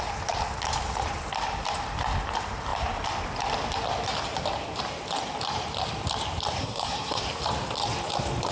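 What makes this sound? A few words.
horse hooves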